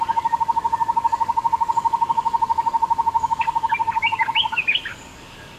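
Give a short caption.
Songbirds singing outdoors.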